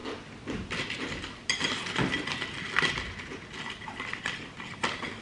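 Close-up eating sounds: chewing, with irregular light clicks and taps of tableware.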